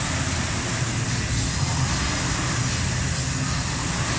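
Concept2 rowing machine's air-resistance flywheel fan whirring steadily as it is rowed.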